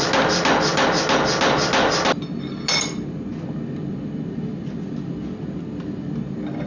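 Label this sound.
hammer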